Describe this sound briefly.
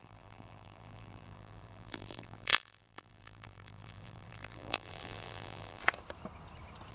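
AR-57 rifle firing 5.7×28 mm rounds from its 50-round top-loaded magazine.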